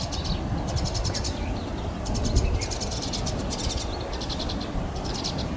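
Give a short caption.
Outdoor nature ambience: small animals chirp and trill in quick pulsing runs again and again, over a steady low rumble.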